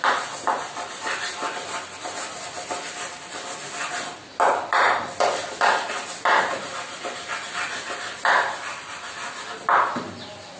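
Chalk writing on a blackboard: a string of irregular sharp taps and short scratching strokes as letters are drawn, the loudest about four and a half seconds in.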